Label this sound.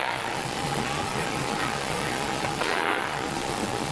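martial artist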